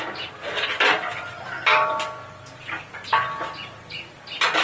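A few sharp knocks and clinks, two of them ringing briefly, over faint birds chirping in the background.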